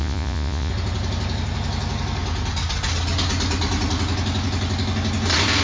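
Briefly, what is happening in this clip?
Motorcycle V-twin engine running at idle.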